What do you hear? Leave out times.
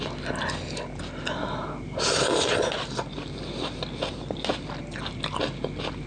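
Close-up eating sounds of mì Quảng noodle soup: wet chewing with many small mouth and utensil clicks.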